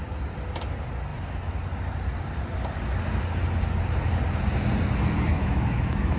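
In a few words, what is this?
pickup engine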